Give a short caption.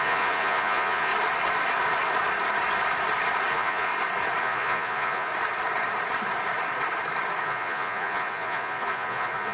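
Large audience applauding steadily without a break.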